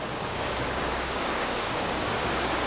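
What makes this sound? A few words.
ocean waves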